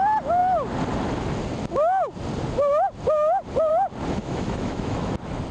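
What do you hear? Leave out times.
Airflow of a hang glider in flight rushing steadily over the microphone.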